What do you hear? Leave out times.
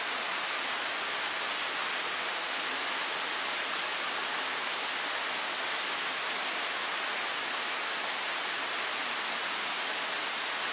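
Steady rush of moving water in a koi tank, even and unbroken.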